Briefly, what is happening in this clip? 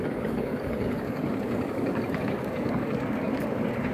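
A ridable miniature live-steam tank locomotive, with a driver riding behind it, running along the track past the listener. It grows louder as it comes near.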